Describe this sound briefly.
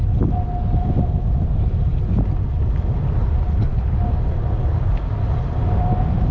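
Wind buffeting the microphone of a camera riding along on a moving bicycle: a loud, steady rumble. A faint, thin hum comes and goes over it.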